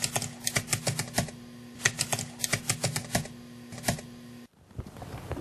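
Keys being typed in quick strokes, two runs of about a second and a half with a short pause between and one last stroke after, over a steady hum that cuts off abruptly near the end.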